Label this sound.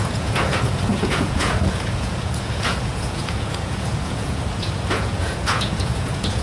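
cat paws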